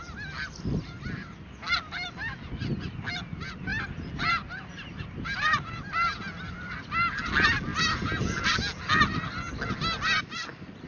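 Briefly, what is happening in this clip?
A flock of snow geese calling.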